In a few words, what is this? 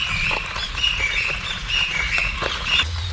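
bird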